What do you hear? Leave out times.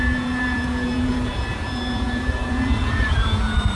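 Electric motor and propeller of an E-flite PT-17 RC biplane whining as it flies overhead.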